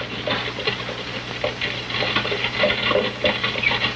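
Horses' hoofbeats galloping, a quick irregular clatter growing louder as they approach.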